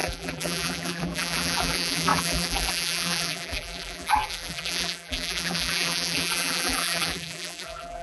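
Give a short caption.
A thin plastic cover bag crinkling and rustling as it is pulled off and handled.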